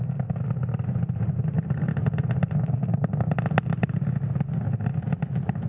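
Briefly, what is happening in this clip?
Falcon 9 first-stage Merlin 1D rocket engines in full flight, a continuous deep rumble with dense crackling, heard through the onboard camera during the climb toward maximum aerodynamic pressure.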